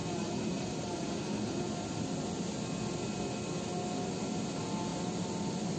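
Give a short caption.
CNC oscillating-knife leather cutting machine running as it cuts shoe-upper pieces: a steady, dense mechanical noise. Faint whining tones shift in pitch as the cutting head moves.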